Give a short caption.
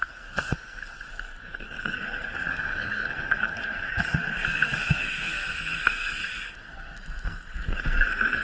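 Scuba diver breathing through a regulator, heard underwater through a camera housing.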